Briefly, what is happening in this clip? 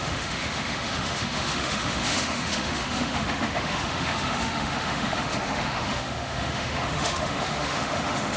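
Bulldozer's diesel engine running steadily, with scattered clanks from its steel crawler tracks and a squeal that rises and falls now and then.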